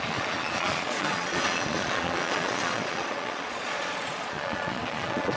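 Steady mechanical rumbling and hiss, with a few faint metallic clicks scattered through it.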